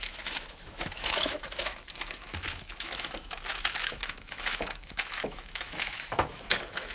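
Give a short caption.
Sheets of greaseproof paper crinkling and rustling in irregular crackles as they are folded around sandwiches and buns to wrap a packed lunch.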